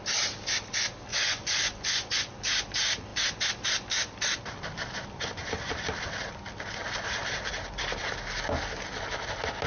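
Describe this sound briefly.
Small metal model parts click against a plastic tray.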